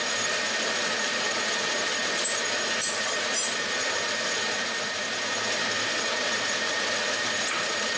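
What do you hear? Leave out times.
Metal lathe running at a steady speed, its chuck spinning a short steel bar while it is turned down. The machine makes a loud, even noise with a steady high whine through it.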